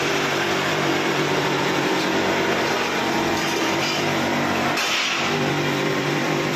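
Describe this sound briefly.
Electric polishing machine running steadily with a motor hum while a stainless steel pot is held against it to be polished.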